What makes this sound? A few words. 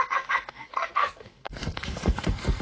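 laughter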